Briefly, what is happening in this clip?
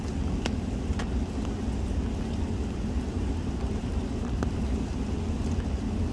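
Steady light rain falling, with scattered individual drops ticking, over the even low rush of the river's flowing water.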